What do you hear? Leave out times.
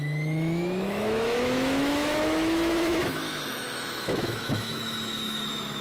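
Nissan GT-R's twin-turbo 3.8-litre V6 making a full-throttle dyno pull.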